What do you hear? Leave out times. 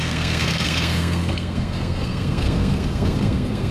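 Van engine running steadily under load.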